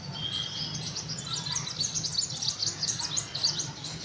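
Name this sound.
bird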